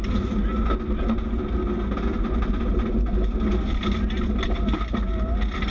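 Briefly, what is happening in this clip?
Subaru rally car at speed on a gravel stage, heard inside the cabin: the engine runs hard with its pitch rising and falling, over a constant rattle of sharp ticks from gravel striking the car.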